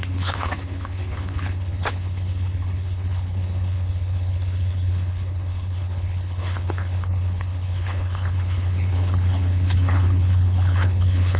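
Insects trilling steadily over a steady low hum, with scattered footsteps on the trail, a few near the start and more through the second half.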